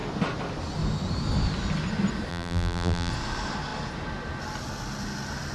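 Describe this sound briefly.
Huina radio-controlled excavator working a dirt pile, its electric motors whirring steadily as the boom, arm and bucket move, with a few knocks of dirt and clods.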